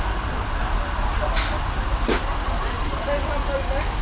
Jezycki Market, Poznan - market fan
recored at a vegetable market located in the heart od Jezyce district. vendors offering their goods, packing items. rumor of customers moving around, asking about prices and availability of produce. traffic from streets around the market. clearly audible rattle and hum is coming from a nearby fan attached to the stall in order to move air under thick stall roofing. (roland r-07)